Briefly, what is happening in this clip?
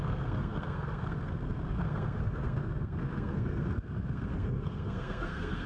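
Loud, steady rush of freefall wind buffeting a camera's microphone during a skydive.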